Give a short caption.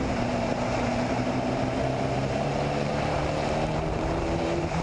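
Formula Vee's air-cooled Volkswagen flat-four engine at racing speed, heard onboard with wind noise.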